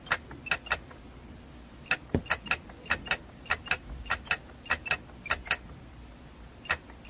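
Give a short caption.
Small plastic toy clicking: scattered sharp ticks.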